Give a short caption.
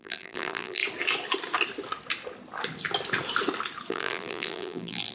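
Close-miked eating sounds: spicy instant ramen noodles being slurped and chewed in quick, irregular wet smacks.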